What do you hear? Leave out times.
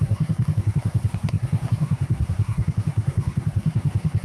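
Small underbone motorcycle engine running steadily at low speed, carrying its rider up a rough, rocky dirt track.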